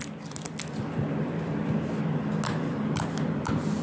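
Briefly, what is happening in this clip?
Souffle slime made with shaving cream being stretched until it tears.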